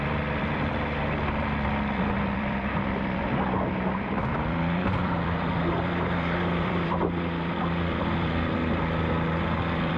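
Diesel engine of an open-class pulling garden tractor running hard under load as it drags a weight sled. Its steady note shifts once about halfway through.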